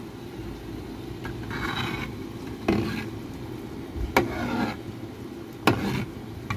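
Wood fire under a pot of boiling kithul palm sap, crackling with short hissing bursts and sharp pops, the pops coming fast near the end, over a steady low rumble.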